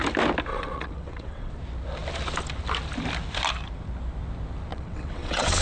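A few light rustles and scuffs, then near the end a loud, sudden hiss of pressurized water jets from Super Soaker water blasters firing.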